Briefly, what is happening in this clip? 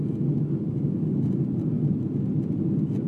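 Steady, loud cabin drone of a Boeing 777-300ER climbing out after takeoff: its GE90 turbofan engines and the rushing airflow, heard from inside the cabin.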